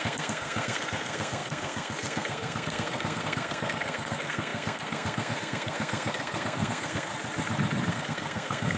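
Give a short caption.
An engine idling steadily, a fast, even pulsing at low pitch over a steady hiss.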